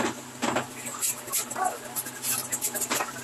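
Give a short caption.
Tin cans being set on and shifted along a store shelf.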